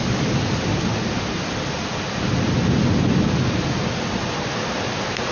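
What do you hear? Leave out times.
Heavy summer downpour pouring steadily.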